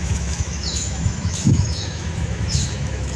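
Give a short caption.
Small birds chirping in the background.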